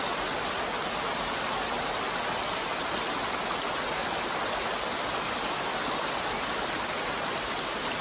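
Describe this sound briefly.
Water rushing over a small waterfall and cascade on a rocky brook, a steady rushing noise.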